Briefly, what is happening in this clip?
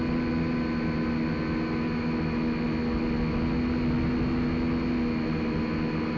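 Syma X5C quadcopter's four small brushed motors and propellers whining steadily in flight, very loud and close as heard from the drone's own onboard camera.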